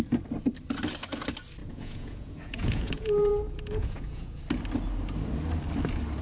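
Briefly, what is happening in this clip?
Cabin sound of a 2001 Volkswagen Golf MK4 pulling away and driving.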